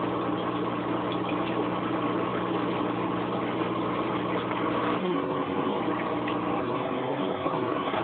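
Aquarium pump humming steadily, a constant low mains hum with a hiss above it.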